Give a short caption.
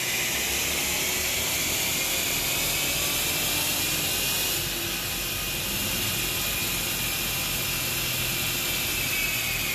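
Machinery in a chassis dyno cell.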